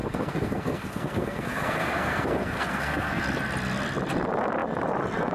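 A 4x4 pickup truck's engine running as it drives over a rough, muddy off-road course, with wind buffeting the microphone.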